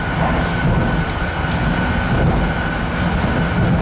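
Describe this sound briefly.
Inside an RA2 diesel rail bus running at speed: a steady rumble of wheels on the rails and the running gear, with a faint steady whine. Short, high-pitched wheel squeaks and ticks come and go throughout.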